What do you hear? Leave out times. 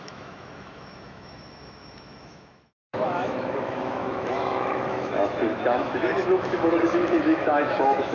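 Piston engines of vintage biplanes running steadily at taxi idle, a low even drone.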